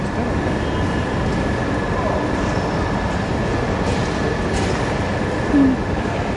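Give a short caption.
Steady background hum of a large airport terminal hall.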